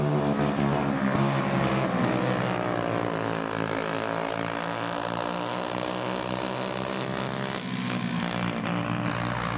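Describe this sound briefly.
Several Briggs & Stratton Animal kart engines, small four-stroke singles, racing together, their pitch repeatedly dropping as they back off into the turns and climbing again as they accelerate down the straights.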